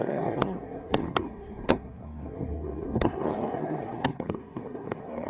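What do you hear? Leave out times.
New Year fireworks going off all around.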